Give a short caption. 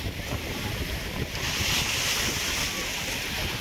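Sea surf breaking and washing in the shallows, with wind buffeting the microphone.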